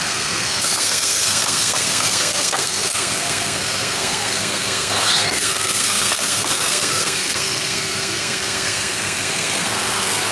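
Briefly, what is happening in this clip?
Numatic tub vacuum cleaner running on high with an air-driven turbo brush head on carpet, a steady motor hum under the airflow.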